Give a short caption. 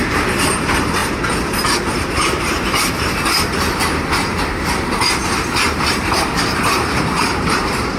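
Long freight train of tank wagons passing close at speed: a steady rumble with rapid, irregular clickety-clack of wheels over the rail joints.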